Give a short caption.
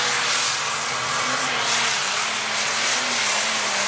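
Single-turbo diesel engine of a light pro stock pulling tractor running flat out under full load while dragging the sled, with a high, steady turbocharger whine over the engine.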